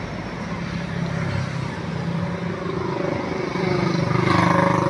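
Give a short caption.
Road traffic on a busy street: car and motorcycle engines running past steadily.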